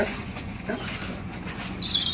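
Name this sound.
dog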